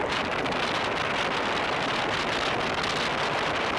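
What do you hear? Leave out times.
Steady rushing wind on the microphone of a camera fixed to a road bike's handlebar, riding downhill at speed.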